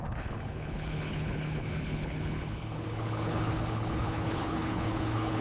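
Small motorboat's engine running steadily underway, with wind on the microphone and water rushing past the hull; the engine note shifts slightly about two and a half seconds in.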